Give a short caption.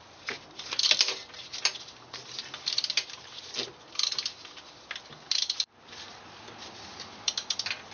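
Socket wrench and metal tools clinking and clicking in irregular, scattered strokes while the starter motor's lower mounting bolt is tightened.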